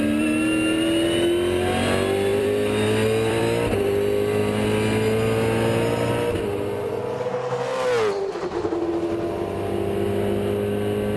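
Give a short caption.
Holden Commodore V8 Supercar's V8 engine at speed on track, heard on board: the revs climb and dip again and again as the sequential gearbox is shifted.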